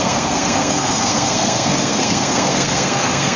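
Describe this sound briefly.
Wood shavings machines running steadily. The first stretch is an even rushing noise. After a sudden break comes a steady mechanical hum with a low drone.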